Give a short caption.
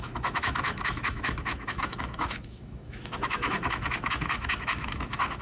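Coin-shaped scratcher rubbing the coating off the bonus spots of a scratch-off lottery ticket in quick, rapid scraping strokes. The scraping comes in runs.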